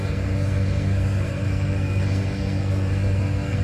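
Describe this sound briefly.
Steady low mechanical hum, like a motor or appliance running without change.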